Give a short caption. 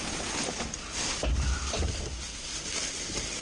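Plastic bin bags and bubble wrap rustling and crinkling as rubbish is rummaged through by hand, with occasional knocks against the bin.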